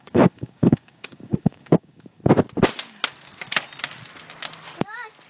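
Wood fire crackling and popping in a stone fireplace, coming in about two and a half seconds in as a steady hiss dotted with quick sharp pops. Before it, a few short knocks.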